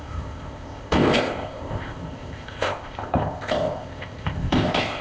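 Plastic front bumper fascia of a Camaro ZL1 being pulled off by hand: a series of sharp, irregular plastic knocks and clunks as its retaining clips let go. The loudest come about a second in and around four and a half seconds in.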